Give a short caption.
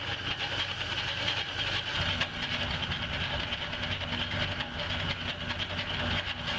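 Antique Rockford lathe running steadily while a lathe tool faces off a spinning steel flat bar.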